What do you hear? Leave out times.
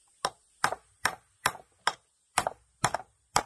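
Claw hammer driving nails into wooden boards.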